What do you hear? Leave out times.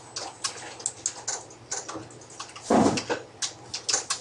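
Irregular clicks and taps of a computer keyboard and mouse.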